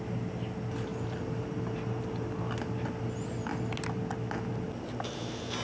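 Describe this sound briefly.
A steady low hum with faint short bird chirps and scattered clicks over it.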